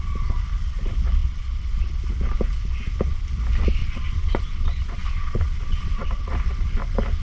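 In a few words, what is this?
footsteps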